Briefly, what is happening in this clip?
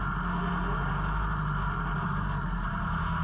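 Kubota L5018 tractor's diesel engine running steadily, heard from the driver's seat as the tractor drives through dry corn stalks.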